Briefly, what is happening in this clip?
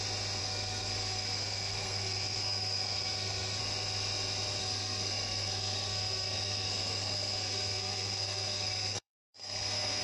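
CNC milling machine cutting an aluminium billet under flood coolant: a steady high-pitched spindle tone over a low hum.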